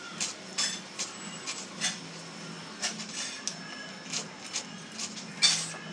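Knife slicing and dicing a tomato on a wooden cutting board: faint, irregular taps of the blade meeting the board, the loudest near the end.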